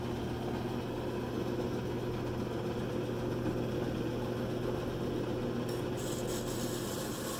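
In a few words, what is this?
bandsaw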